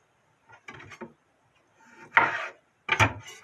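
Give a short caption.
Several short scraping and knocking handling noises from close by.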